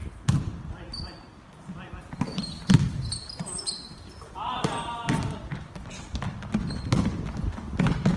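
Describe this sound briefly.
Basketball bouncing on a wooden gym floor and basketball shoes squeaking on the court during play.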